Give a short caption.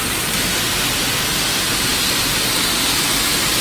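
Steady rain-like hiss of several N-gauge model trains running on the layout's tracks, wheels and small motors together.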